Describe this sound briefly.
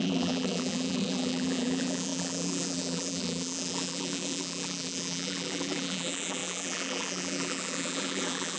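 Turbo-diesel Duramax pickup running hard under full load while pulling a weight-transfer sled, with a turbo whistle rising in pitch. The sound changes abruptly several times as other vehicle engine sounds take over later on.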